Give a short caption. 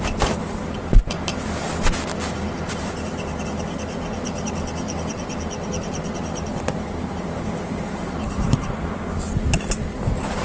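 A pencil scratching on paper in short, quick strokes while sketching, over a steady background hum.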